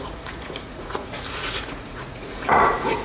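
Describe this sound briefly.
A fork clicking lightly against a ceramic plate.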